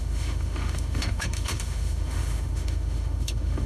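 Steady low rumble inside a running car, with a few short sharp clicks and taps as a faux-leather long wallet is handled and flipped open, a cluster of them about a second in and another near the end.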